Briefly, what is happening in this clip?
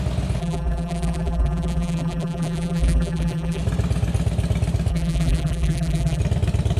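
2003 Harley-Davidson Electra Glide's fuel-injected Twin Cam 88 V-twin idling steadily, running cleanly with no odd noises.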